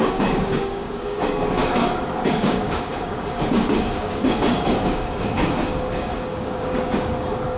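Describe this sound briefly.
Hanshin 5500 series electric commuter train heard from inside the car while running. Its wheels clack over rail joints, often in pairs. Early on, the traction motors' whine glides up in pitch, and a steady hum holds through the later part.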